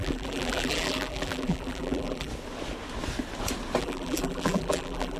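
Mountain bike rolling down a dirt trail, tyres crackling over leaf litter and the frame rattling. Several sharp knocks and clatters come between about three and a half and five seconds in as the bike jolts over bumps.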